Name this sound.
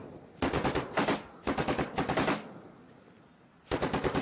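gunfire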